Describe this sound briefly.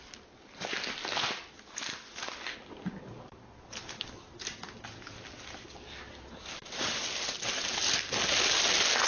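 Packaging crinkling and rustling as it is handled.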